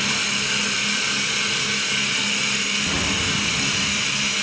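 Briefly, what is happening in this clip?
Double-axis CNC wood lathe turning two wooden spindles at once, its cutters shaving the spinning blanks. A steady machining noise with a high whine running through it.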